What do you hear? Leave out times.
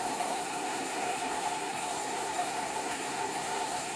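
Drill press running, its bit drilling into a square metal block, with a steady hiss.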